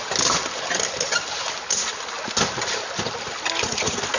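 Ice axes and crampons striking a frozen waterfall: about half a dozen sharp, irregular knocks as the tools and boot points are driven into the ice.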